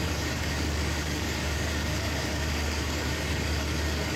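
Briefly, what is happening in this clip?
Diesel engines of a standing passenger train idling.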